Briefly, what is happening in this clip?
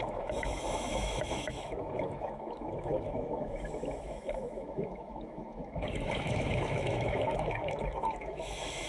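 Scuba diver breathing through a regulator underwater.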